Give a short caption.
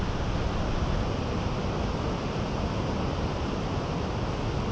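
Small Great Lakes waves breaking and washing in, heard as a steady, even rush of surf.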